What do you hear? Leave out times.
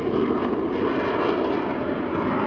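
Eurofighter Typhoon's twin turbofan jet engines roaring as the fighter flies its display.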